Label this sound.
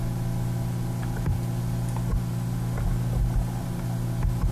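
computer mouse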